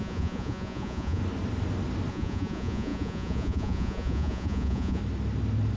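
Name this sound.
car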